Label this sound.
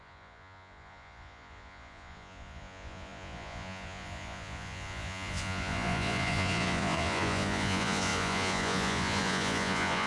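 freight train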